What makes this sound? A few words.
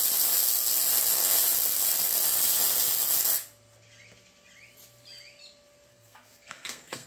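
welding arc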